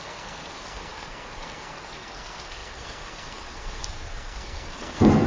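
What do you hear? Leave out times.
Steady rain falling.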